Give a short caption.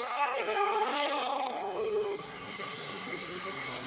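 KA Lodaya passenger train passing on the crossing track.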